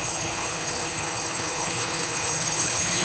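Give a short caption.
Gaui 330X electric quadcopter in flight, its motors and propellers giving a steady, many-toned whine.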